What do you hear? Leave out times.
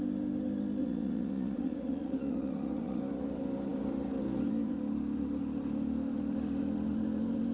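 Motorcycle engine and exhaust running at a steady cruising pitch under a low wind rumble.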